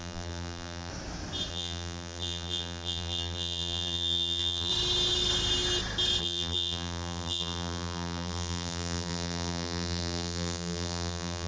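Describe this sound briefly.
Street traffic with vehicle horns honking.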